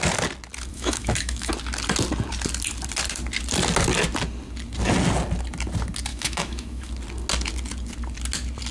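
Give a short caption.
Refrozen blended ice crunching crisply as it is bitten and chewed close to the microphone, one crisp crunch after another.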